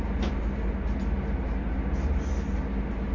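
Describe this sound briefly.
Steady low hum of a room air conditioner.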